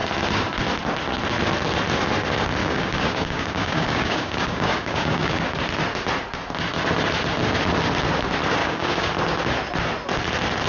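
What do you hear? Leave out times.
A long string of firecrackers laid along the street going off in a dense, unbroken rattle of rapid cracks and bangs, starting abruptly as it catches.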